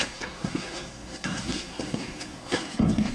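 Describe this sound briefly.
Scattered clicks, taps and a few duller knocks of a plastic engine-oil container being picked up and handled while topping up the tractor's engine oil.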